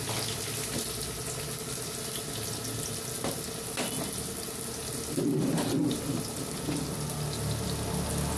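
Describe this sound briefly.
Diced potatoes and carrots sizzling in hot canola oil in a small frying pan: a steady hiss with a few sharp clicks.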